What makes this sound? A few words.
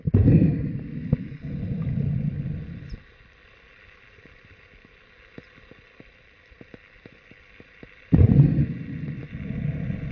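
snorkel breathing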